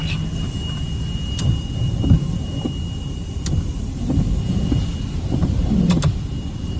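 Cabin noise inside a Toyota 4Runner rolling slowly out of an automatic car wash: a steady low rumble with a faint, thin, steady high whine and a few light clicks and knocks. The rush of the car-wash dryer blowers cuts off in the first moment.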